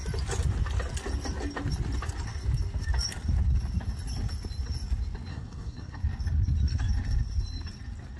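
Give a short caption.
Hoofbeats of a pair of draft horses trotting on grass, pulling a four-wheeled carriage.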